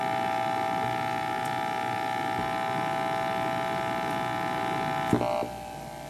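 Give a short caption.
Steady electrical buzz, a stack of high even tones like a mains hum.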